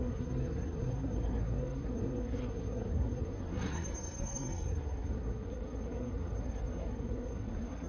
Quai du Platier, Paimpol, France - Passage écluse de Paimpol
Passage de l'écluse de Paimpol à bord d'un voilier, entrée au port. Enregistré avec un couple ORTF de Sennehiser MKH40 et une Sound Devices Mixpre3.
24 April 2022